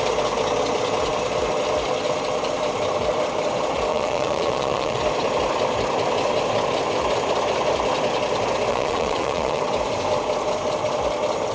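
1935 Chevrolet pickup's engine idling, running steadily.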